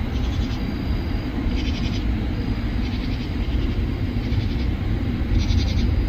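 Night insects calling: short, high rasping calls repeated about once a second, each a fraction of a second long, over a steady low rumble.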